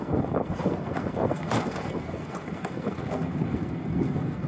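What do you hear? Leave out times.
Wind buffeting the microphone of a camera riding on a moving land yacht, over the rumble of its wheels on concrete, with frequent small knocks and rattles.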